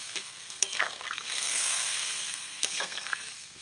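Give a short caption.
Water poured into hot oil and spices in a kadai sizzles loudly, with a metal spatula clicking and scraping against the pan as the curry is stirred.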